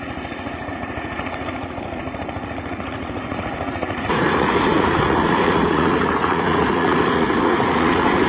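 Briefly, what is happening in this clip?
Helicopter engine and rotor running close by: a steady drone with a held tone, growing louder.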